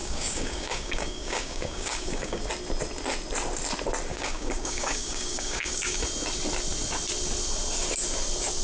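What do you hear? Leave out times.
Close-miked chewing and crunching of a mouthful of spicy stir-fried pork.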